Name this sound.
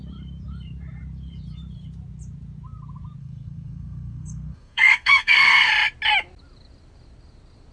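rooster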